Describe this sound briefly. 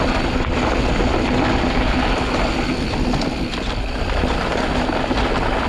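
Canyon Spectral AL 6.0 mountain bike riding down a dirt trail: tyres rolling over loose ground with constant rattling and clicking of the bike, and wind on the chest-mounted camera.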